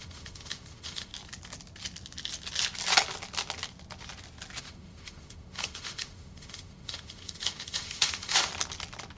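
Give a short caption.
Hands crinkling and tearing at plastic-foil trading-card pack wrappers while handling cards.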